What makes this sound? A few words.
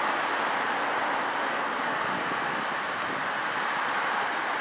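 excavator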